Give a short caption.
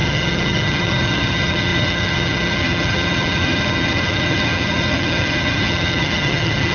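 A steady droning hum made of many fixed tones, with no rhythm or change in pitch.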